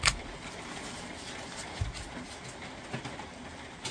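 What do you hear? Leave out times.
Light clicks and taps of battery cells and small tools being handled on a workbench.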